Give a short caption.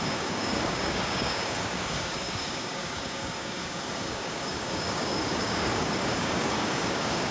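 DJI Phantom 3 quadcopter flying overhead, its propellers giving a steady buzz with a thin high whine, over gusty wind on the microphone.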